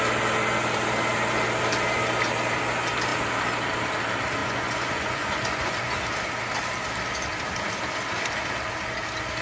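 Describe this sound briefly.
New Holland 7840 tractor's engine running steadily under load as it pulls a power harrow and combi seed drill.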